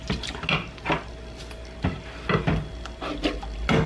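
A wooden spoon stirring green beans in a stainless steel pot, knocking and scraping against its sides in scattered clicks. Near the end, a quick run of about four louder knocks as a can of green beans is tipped and tapped against the pot.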